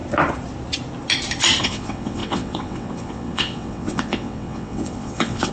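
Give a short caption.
Scattered light clicks and clinks of a metal bracket and small bolts being handled and fitted by hand to an air spring.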